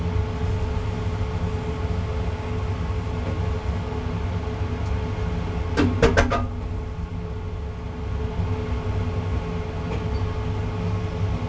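Doorless elevator car travelling through its shaft: a steady low rumble with a constant hum. About halfway through, as the car passes a landing door, there is a brief clatter of three or four clicks.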